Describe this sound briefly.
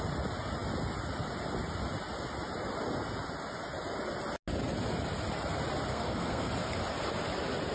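Ocean surf breaking and washing on a sandy beach, a steady rushing noise with some wind on the microphone.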